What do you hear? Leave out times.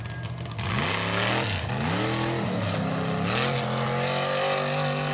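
A mega mud truck's big engine revving hard over and over.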